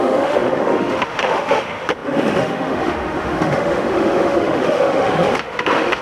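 Skateboard wheels rolling on concrete with a steady rumble. A sharp clack about one and a half seconds in, with lighter clicks just before it, and a few more clacks of the board near the end.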